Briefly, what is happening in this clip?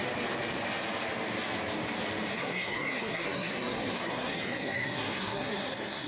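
Twin-engine jet airliner's engines at climb power as it passes overhead after takeoff: a loud, rushing jet noise with a whine that slowly falls in pitch.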